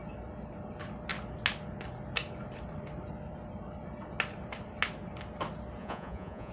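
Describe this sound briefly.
Tarot cards shuffled by hand: irregular, scattered sharp clicks and snaps of the cards.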